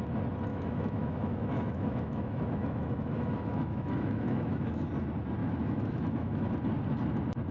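Shanghai maglev train heard from inside the passenger cabin at speed: a steady low rumble with a faint steady whine above it. The train is running below its 400 km/h-plus top speed, which has been switched off.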